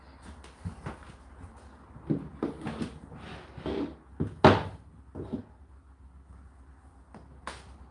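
Indesit IDC8T3 condenser tumble dryer running with a steady low hum, with irregular thuds and knocks, the loudest about four and a half seconds in. A short click comes near the end.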